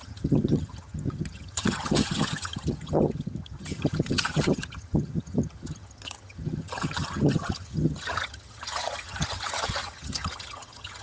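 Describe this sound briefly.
Hands and feet stirring shallow muddy water in a ditch, giving irregular splashes, sloshing and trickling as someone gropes in the mud for fish.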